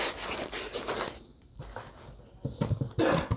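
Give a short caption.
Small cardboard boxes being handled and opened, with scraping and rustling of cardboard and paper packing.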